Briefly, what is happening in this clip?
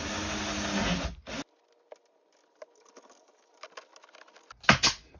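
Power drill running in several short bursts, its pitch winding up and down with each run.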